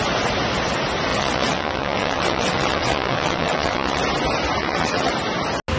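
Floodwater rushing across paved ground, a steady loud rushing noise. It drops out suddenly for a moment near the end, where another steady noise takes over.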